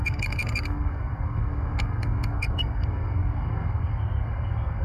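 Low wind rumble on the microphone with a faint steady hum, and two quick runs of short, high chirps: one in the first second, another from about two to three seconds in.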